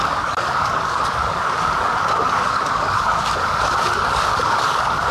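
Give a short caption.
Bare feet splashing step after step through shallow, fast-flowing floodwater, over a steady rush of the water running across the ground.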